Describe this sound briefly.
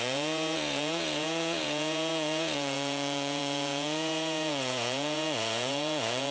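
Husqvarna chainsaw running at full throttle, cutting into the base of a large hard maple trunk, its engine pitch wavering as the bar bogs and recovers in the wood.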